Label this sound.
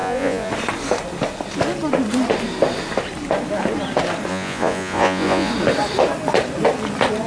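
horse hooves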